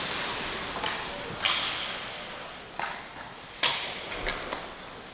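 Ice hockey play: skate blades scraping on the ice under a string of sharp clacks of sticks and puck, about five of them, two louder than the rest.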